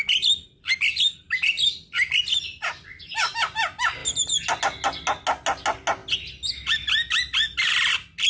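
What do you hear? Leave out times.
Caged Javan myna singing: long bouts of fast chattering, repeated notes and squawks.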